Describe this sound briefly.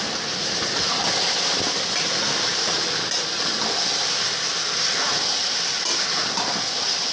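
Chicken and potato masala sizzling in a kadai while a spatula stirs it.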